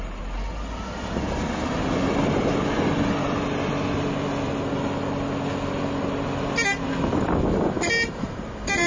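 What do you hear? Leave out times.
Komatsu GD675 motor grader's diesel engine running steadily, its pitch and load shifting as the grader works the slope.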